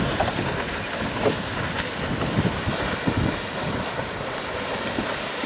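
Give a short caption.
Wind buffeting the microphone over a steady rush of water and waves.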